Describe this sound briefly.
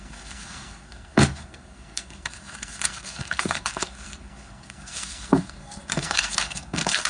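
Tissue paper crinkling and rustling in several bursts as it is handled in a cardboard shoebox, with a few sharp knocks in between.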